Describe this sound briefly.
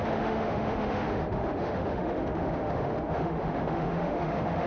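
Race car engine running hard at steady high revs, heard very loud from an onboard camera on the car, with wind rushing over the microphone.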